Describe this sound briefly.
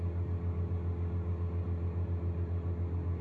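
Wood chipper's engine running steadily at high revs.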